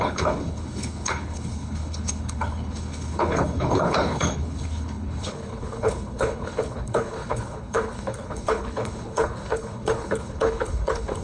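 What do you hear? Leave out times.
Ratchet wrench clicking in repeated strokes as it backs the nut off a Corvette's rear leaf spring end-link bolt, with metal taps and clinks from the bolt and its hardware.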